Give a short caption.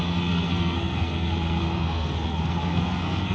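Kubota tractor's diesel engine running steadily as it tills a flooded, muddy rice paddy, a low, even hum that grows gradually louder as the tractor comes closer.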